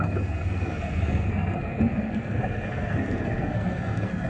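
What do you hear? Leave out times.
Underwater sound picked up through a camera housing.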